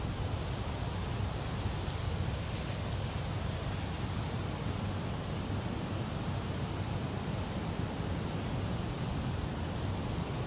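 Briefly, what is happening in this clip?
Strong wind buffeting the microphone and blowing through the trees.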